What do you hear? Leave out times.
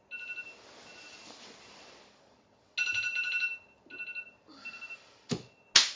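Phone alarm ringing in short repeated bursts of a bright, steady tone.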